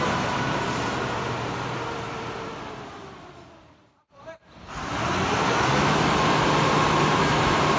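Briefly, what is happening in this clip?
Tipper truck's diesel engine revving up and held at high, steady revs to drive the hydraulic hoist that tips the sand body.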